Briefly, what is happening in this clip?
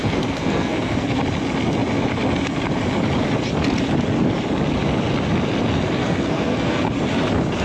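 Mountain bike rolling fast down a dirt and gravel track: steady wind rush on the camera's microphone over the tyres crunching on the gravel, with a few small clicks and rattles from the bike.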